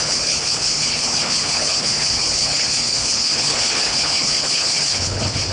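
Cicadas buzzing in a dense chorus with a very rapid pulse, starting suddenly a moment in and dropping in level about four and a half seconds in, over a low steady hum.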